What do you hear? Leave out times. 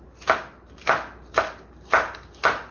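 Chef's knife slicing red and green chili peppers diagonally on a wooden cutting board, each cut a sharp knock of the blade on the board.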